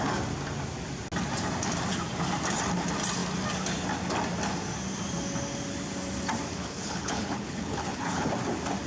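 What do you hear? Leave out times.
Kobelco SK200 hydraulic excavator's diesel engine running steadily under working load, with stones knocking and clattering under the bucket at intervals and river water rushing.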